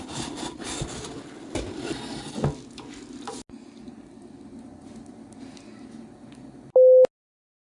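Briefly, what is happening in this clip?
Kitchen handling sounds.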